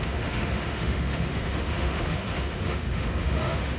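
Rain mixed with small ice pellets pelting the truck cab's roof and windscreen, heard from inside the cab as a dense, steady patter of many small hits. The truck's engine runs low underneath.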